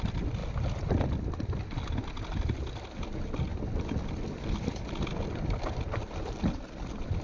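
Mountain bike riding over a rough grassy and stony singletrack: tyres rolling on the dirt, frequent short knocks and rattles from the bike over bumps, and wind buffeting the microphone.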